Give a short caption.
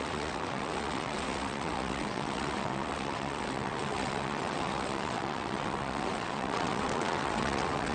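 Steady wind rushing over the camcorder microphone and water washing past the hull of a sailboat under way.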